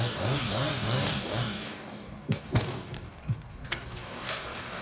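Gas chainsaw engine cutting in suddenly and revving up and down several times in quick succession, then running on, with two sharp knocks about two seconds in.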